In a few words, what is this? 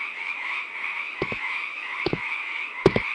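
frogs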